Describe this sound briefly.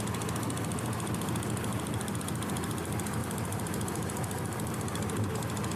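Boat engine running steadily with a fast, even knocking beat, heard loud and close from on board the moving boat.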